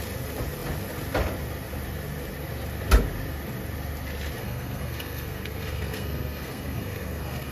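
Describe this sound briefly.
Water with bean sprouts simmering in a frying pan, bubbling and crackling steadily over a low steady rumble. A few sharp knocks come through.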